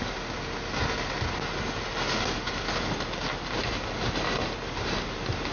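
Langoustine tails frying in a pan with a faint sizzle, the pan not quite as hot as it could have been. A few light clicks of metal tongs against the pan and tails as they are turned.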